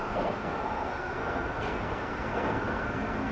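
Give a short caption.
Toyo IGBT-VVVF inverter and traction motors of a Nagoya Subway N3000 train whining as it accelerates, heard from inside the car.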